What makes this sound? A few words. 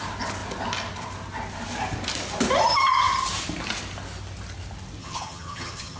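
puppy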